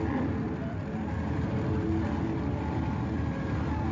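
Monster truck engines running, a loud, steady low rumble with shifting engine tones.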